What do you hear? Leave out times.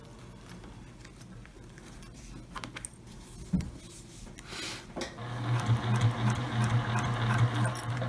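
Electric domestic sewing machine stitching a straight seam through fabric, its motor humming and the needle ticking in a rapid even rhythm.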